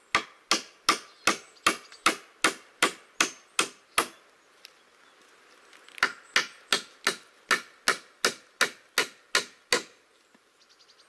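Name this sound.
wood striking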